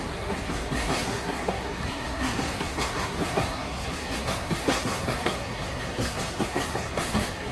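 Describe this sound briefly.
Long container freight train rolling past close by, its wagons' wheels clattering in a steady stream of clicks over the rail joints.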